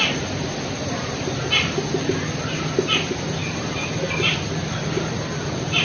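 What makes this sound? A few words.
marker pen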